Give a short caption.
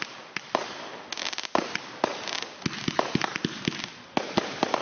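Consumer fireworks going off.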